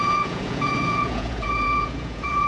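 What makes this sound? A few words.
backup alarm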